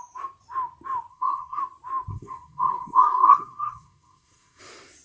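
A person whistling a quick run of short notes, about three a second, all near one pitch, ending in a slide upward. A soft low thump comes about halfway through.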